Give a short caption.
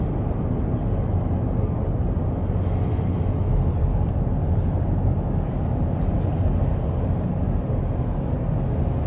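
Steady low rumble of a large container ship's engines and machinery as the ship passes close by, with faint steady hum tones in it.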